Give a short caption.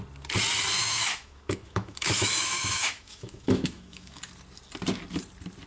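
Cordless drill-driver running in about six short bursts, each rising in pitch and dropping back, as it backs screws out of an impact driver's plastic housing.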